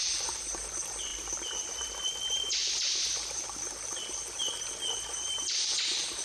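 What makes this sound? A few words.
bird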